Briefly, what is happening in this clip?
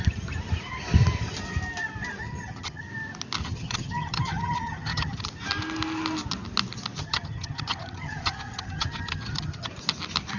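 Chickens clucking and calling in the background, over close clicking and scratching from fingers working a needle into an eggshell.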